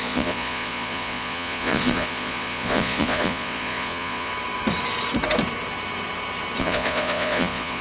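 A steady mechanical hum with scattered clicks and short bursts of hiss every two to three seconds, like a small machine whirring and clicking.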